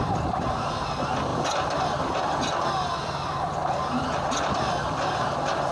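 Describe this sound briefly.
M47 Patton tank's air-cooled Continental AV-1790 V12 being cranked over on its starter for a cold start, a steady low whirring hum with clattering clicks, not yet catching, with vodka poured into the intake as starting fluid.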